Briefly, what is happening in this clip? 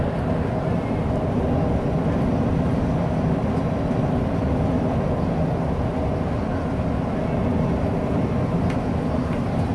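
Volvo 8500 city/regional bus under way, its diesel engine and road noise heard steadily from inside the passenger cabin, deep and even, with no gear changes or sudden events.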